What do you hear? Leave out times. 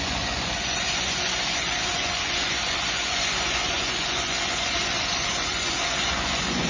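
Homemade vertical bandsaw mill running and ripping a teak slab lengthwise: a steady mechanical drone with the cutting noise on top.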